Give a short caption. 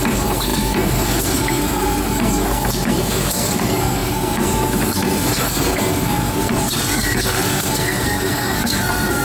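Aluminium foil container press line running continuously: dense metallic clatter of the press and foil containers over a steady machine hum.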